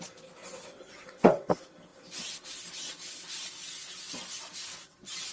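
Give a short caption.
Sponge scrubbing a wet, soapy cloth mouse pad in a bathtub, faint rubbing and water sounds.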